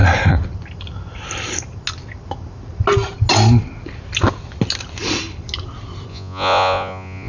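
A person eating: chewing and short breathy, throaty sounds, with a few light clicks.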